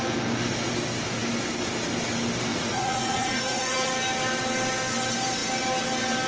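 The four spindles of an ALCA AL-2030-4S CNC router run together, cutting into pine boards. The steady whine sits over the cutting noise and changes pitch about halfway through.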